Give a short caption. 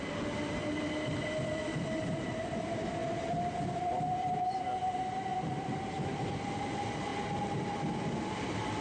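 12-car Southern class 377 Electrostar electric multiple unit pulling away.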